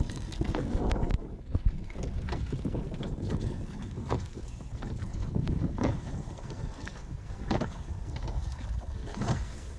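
Wind buffeting the microphone, with water splashing and lapping against the hull of a small open boat under way, a short splash every second or so.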